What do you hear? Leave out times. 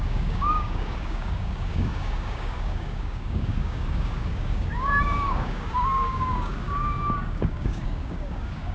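Wind rumbling on the microphone over small waves washing against a stone seawall, with a few groups of short whistled notes coming and going.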